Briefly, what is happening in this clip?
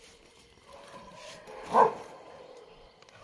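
Dog barking in about ten bouts of quick barks, with short quiet gaps between bouts.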